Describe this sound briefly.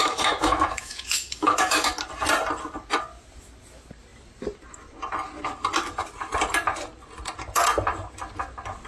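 Hands handle a metal toy dragline crawler with rubber tracks, making irregular clicks, taps and rattles for most of the stretch.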